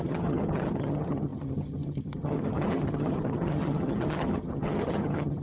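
Wind buffeting the microphone, with a large herd of goats browsing through dry brush around it.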